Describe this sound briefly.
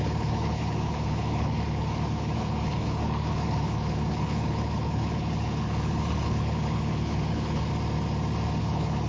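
Light aircraft's engine and propeller droning steadily in level flight, heard from inside the cabin, with a constant pitch throughout.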